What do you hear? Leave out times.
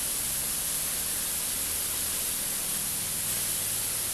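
MacNeil in-bay express car wash running: a steady, loud hiss of water jets spraying from the overhead arch onto a car, with a low machine hum from the spinning wrap-around brushes underneath that shifts in pitch now and then.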